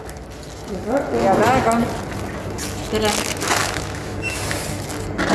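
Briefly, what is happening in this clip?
Checkout counter sounds: plastic packaging crinkling and rustling as it is handled.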